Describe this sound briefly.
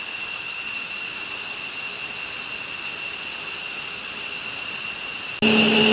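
Steady high-pitched whine of jet turbine machinery on an aircraft flight line.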